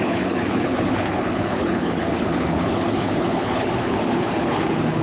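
Diesel engines of several John Deere combines running together, a steady loud drone.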